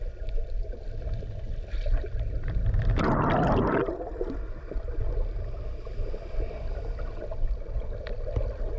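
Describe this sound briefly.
Seawater heard from a submerged camera: a steady, muffled low rumble of water moving around the camera.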